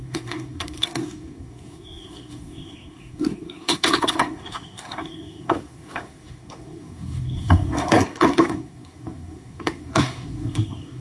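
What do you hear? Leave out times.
Plastic buckets knocking and their wire handles clicking as they are carried in and set down.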